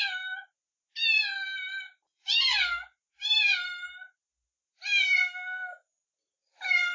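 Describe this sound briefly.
Kitten meowing over and over.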